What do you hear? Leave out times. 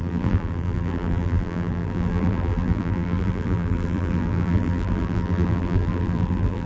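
Freight train's steel gondola cars rolling past at a steady speed: a constant rumble of wheels on the rails, with a faint thin steady squeal above it.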